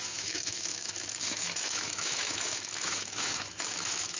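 A sheet of thin wrapping paper crinkling and crackling continuously as it is rolled tightly around a paratha roll.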